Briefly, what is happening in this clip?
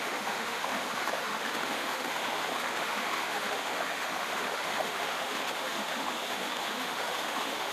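Shallow river water rippling steadily over a stony bed: an even, unbroken rush.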